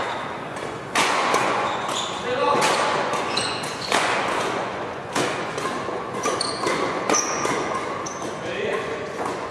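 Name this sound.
badminton racket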